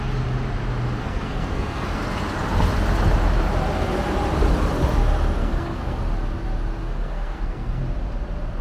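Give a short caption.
A light truck drives past close by on the street.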